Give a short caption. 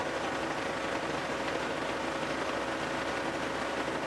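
Diesel engine of an aerial ladder fire truck running steadily, a constant dense mechanical noise with a faint steady whine in it.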